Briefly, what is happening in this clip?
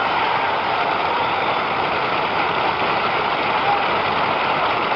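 Audience applauding steadily after a tap dance number.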